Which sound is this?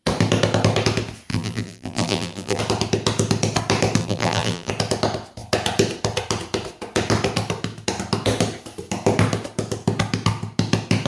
Sound effects > Human sounds and actions
TAP TAP TAP
tap tap on a wooden table